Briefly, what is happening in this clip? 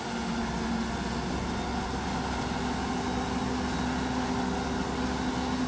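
Deutz-Fahr Agrolux 80 tractor running under load and driving a PTO-powered Celikel Challenger 3 forage harvester that is chopping standing maize and blowing silage through its spout.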